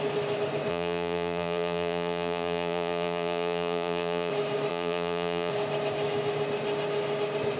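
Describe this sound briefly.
WM210V benchtop metal lathe running steadily with a constant whine, its carriage driving a cutting tool along a spline groove in a steel half-shaft.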